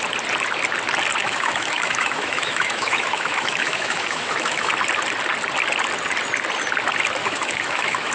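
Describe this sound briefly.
Mountain stream flowing, a steady splashing rush of water.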